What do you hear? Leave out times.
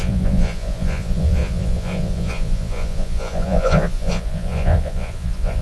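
Underwater sound of a manatee grazing on the bottom: irregular crunching clicks of feeding over a steady low rumble of water.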